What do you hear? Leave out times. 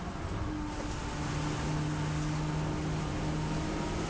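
BMW M240i Racing Cup car's turbocharged straight-six heard from inside the cockpit, its pitch rising under throttle, dropping away under braking and climbing again.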